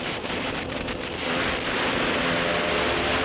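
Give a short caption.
Motorcycle engine running steadily at riding speed, its hum shifting slightly in pitch, under heavy wind rush on a helmet-mounted camera, with scattered knocks from bumps in the dirt road.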